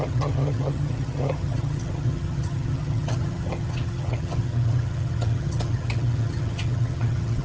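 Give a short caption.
Scissors cutting open a small cardboard box: light, irregular snips and ticks.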